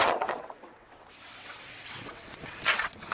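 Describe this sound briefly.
Hammer blows on wooden pallets: several sharp knocks as the pallet boards are struck and broken apart.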